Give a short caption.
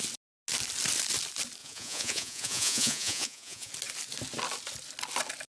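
Speaker packaging being handled and pulled open: irregular crinkling and crackling with bits of tearing.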